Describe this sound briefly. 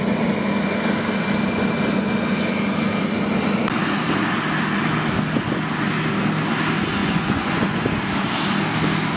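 John Deere combine harvester running as it cuts wheat, a steady diesel engine drone.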